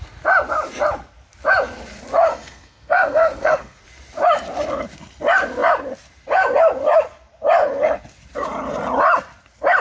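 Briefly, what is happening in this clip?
Young Jagdterrier barking over and over in short volleys of two to four barks, baying at a wild boar.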